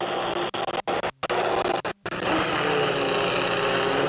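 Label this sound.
die grinder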